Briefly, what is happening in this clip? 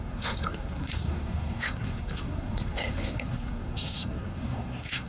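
Wet fishing net being handled and pulled, its mesh rustling and crackling in short, scattered crinkles, with a few sharper ticks.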